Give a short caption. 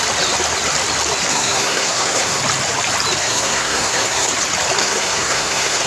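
Shallow stream running over rocks: a steady rush and trickle of water.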